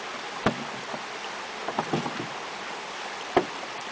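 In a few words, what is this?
stick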